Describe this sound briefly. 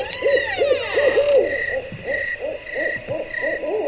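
Night ambience.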